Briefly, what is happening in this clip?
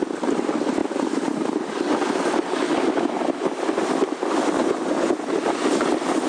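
Sled runners sliding fast over packed snow.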